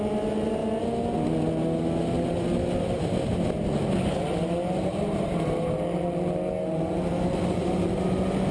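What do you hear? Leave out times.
Race car engines at high revs in a tight pack, heard close up from on the car.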